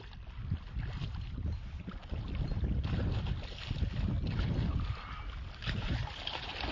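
A hooked bluefish thrashing and splashing at the water's surface as a hand reaches in to grab it, in irregular splashy bursts over a steady low rumble of wind on the microphone.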